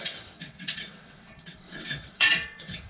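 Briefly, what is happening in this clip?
Bicycle chain clinking and rattling as it is laid back onto the chainring by hand: a series of light metallic clinks.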